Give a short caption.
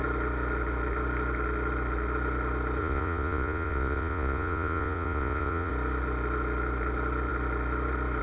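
Motorcycle engine idling steadily.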